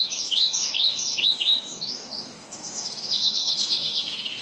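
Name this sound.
bird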